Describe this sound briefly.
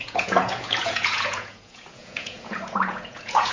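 Water in a bathtub sloshing and splashing in irregular short bursts, with quieter gaps between them.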